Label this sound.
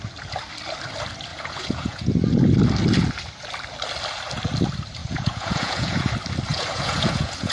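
water splashing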